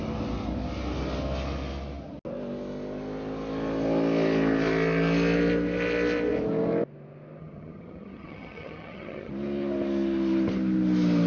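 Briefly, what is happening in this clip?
Sport motorcycles passing through canyon corners one after another, their engines rising in pitch as each approaches and falling away as it goes by, in separate passes that cut off suddenly. One of the bikes is an Aprilia sportbike.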